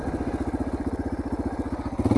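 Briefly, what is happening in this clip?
Yamaha TTR230 dirt bike's single-cylinder four-stroke engine under way, the throttle opened and rolled off again and again so the engine note falls away and comes back several times.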